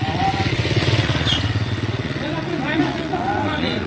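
Motorcycle engine running steadily close by, a low pulsing drone, with people talking over it.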